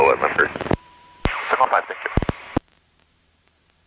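Air traffic control radio transmission on the aircraft's intercom: a voice over the radio broken by squelch clicks, with a brief steady tone about a second in. It cuts off abruptly near the end to near silence.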